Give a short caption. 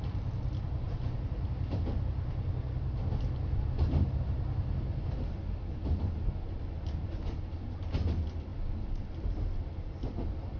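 Isumi Railway 200-series diesel railcar running, heard inside the car: a steady engine drone under irregular clacks of the wheels over rail joints.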